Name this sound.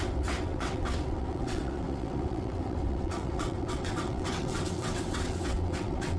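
workshop machinery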